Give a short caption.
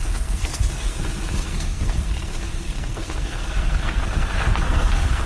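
Mountain bike riding down a dirt trail, picked up by a camera on the bike or rider: a steady low rumble with scattered clicks and rattles from the bike over the rough ground.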